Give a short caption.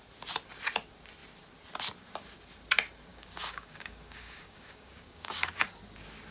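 Tarot cards being dealt one at a time onto a terry towel: a dozen or so faint, short clicks and slides at irregular intervals over quiet room tone.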